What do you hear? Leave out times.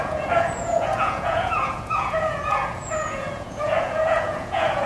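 Pack of bear hounds baying together: a continuous chorus of many overlapping voices that wavers in pitch and never breaks.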